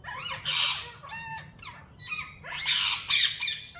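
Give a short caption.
Rose-ringed parakeets squawking.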